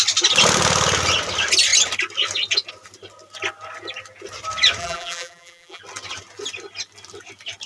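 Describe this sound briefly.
Budgerigars chirping in short bursts and wings flapping as birds fly off the seed dish.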